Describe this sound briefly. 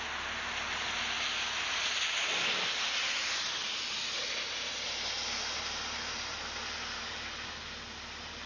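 Rain falling on a wet street.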